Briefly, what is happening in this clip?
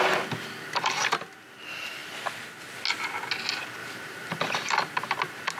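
Bolt action of a Remington 700 rifle being worked to chamber a round: several clusters of sharp metallic clicks and clacks.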